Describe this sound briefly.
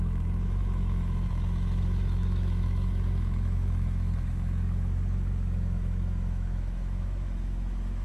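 1966 Mercedes-Benz engine idling steadily, with an even low hum.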